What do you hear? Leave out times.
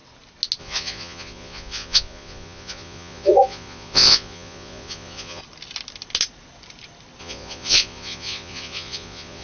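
Plastic parts of a Transformers Energon Devastator combiner toy being worked by hand.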